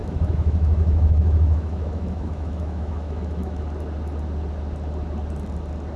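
Low, steady road and engine rumble of a car heard from inside its cabin while driving, swelling louder for about a second and a half near the start before settling back to a steady level.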